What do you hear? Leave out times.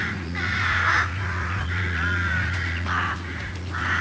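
Crows cawing: a burst of calls.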